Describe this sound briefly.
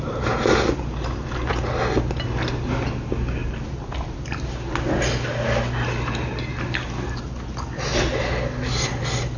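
Close-up eating sounds of wheat noodles (mie ayam): noodles slurped into the mouth and chewed, with a few louder slurps scattered among irregular small chewing noises.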